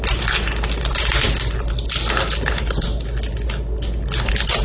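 Packaging crinkling and tearing in irregular crackles as it is picked and peeled open by hand.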